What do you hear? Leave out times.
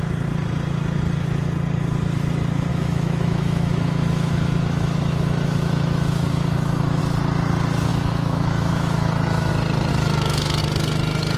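Vintage John Deere garden tractor's small engine running steadily under load while plowing snow, with a fast, even engine beat and no let-up.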